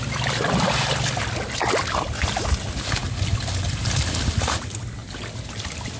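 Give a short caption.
Hands digging and groping through wet mud and shallow water, with irregular sloshing, splashing and short wet clicks.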